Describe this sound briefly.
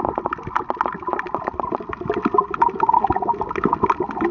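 Muffled underwater sound picked up by a camera held below the surface on a snorkel over a reef: water sloshing and gurgling against the camera.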